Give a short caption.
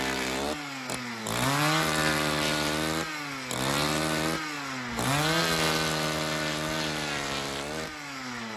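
Two-stroke chainsaw running at high speed while cutting into larch wood. The engine pitch sags each time the chain bites in and climbs again as it frees up, many times over, with a few brief breaks.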